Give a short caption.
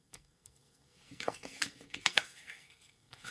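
Hands handling and shaping baguette dough on a wooden chopping board.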